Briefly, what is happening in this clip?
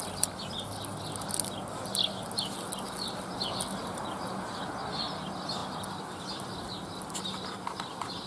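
Outdoor garden ambience: birds chirping and calling throughout, possibly with fowl clucking in the background.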